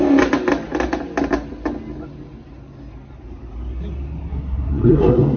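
A car engine revs briefly as a car pulls past, then dies away to near quiet with a few clicks. Near the end an engine rises in pitch and keeps running.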